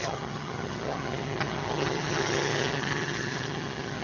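A motor vehicle passing along the street, its engine hum swelling about halfway through and then fading, with people talking around it.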